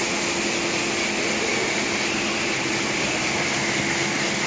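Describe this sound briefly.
Fryum snack pellet extrusion line running.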